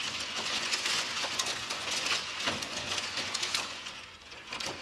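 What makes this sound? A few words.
toy car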